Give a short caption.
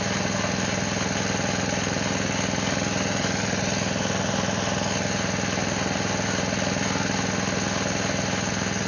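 Small air-cooled engine driving a forage chopper, running steadily at a constant speed with no chopping heard.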